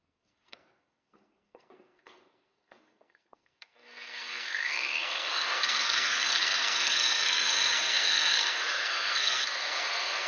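A few light knocks of handling, then an electric Makita angle grinder spins up with a rising whine about three and a half seconds in and grinds against a steel lawnmower blade clamped in a vise: a spark test of the blade's carbon content. The grinding runs on loud and steady, easing slightly near the end.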